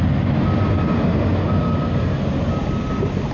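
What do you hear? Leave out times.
Diesel engine of a wheeled grapple skidder running steadily as it works the muddy road with its blade.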